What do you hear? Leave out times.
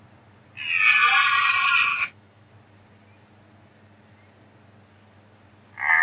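Deer calling.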